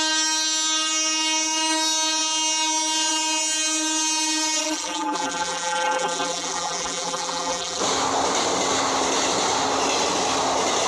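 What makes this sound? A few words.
passing train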